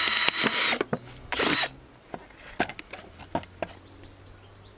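18-volt cordless drill/driver running as it bores a hole through a thin plastic PET drink bottle; it stops about a second in and gives one more short burst. After that come a few light clicks.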